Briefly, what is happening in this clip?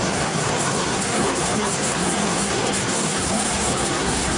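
Sawmill running steadily, its saw cutting through a teak log.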